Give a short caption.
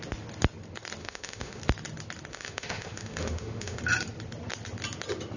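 Mustard seeds crackling and popping in hot oil in a small steel pan as urad dal, red chilli and curry leaves fry for a tempering.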